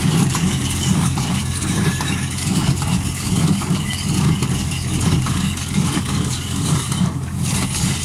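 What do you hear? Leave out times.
Tractor engine running steadily while driving a small square hay baler through the field.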